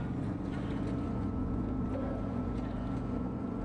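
Motor launch's engine running steadily under way, a little louder from about half a second in, with wind on the microphone.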